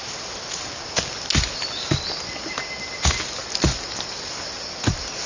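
A hoe chopping into soil: five sharp strikes, mostly in pairs about half a second apart.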